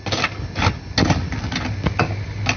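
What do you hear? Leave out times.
Small plastic toy cookware clicking and tapping irregularly as a toy pan and utensils are handled and knocked together in pretend cooking, over a faint steady low hum.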